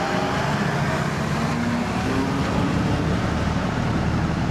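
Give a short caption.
Farm tractors' diesel engines running as they pull trailers past.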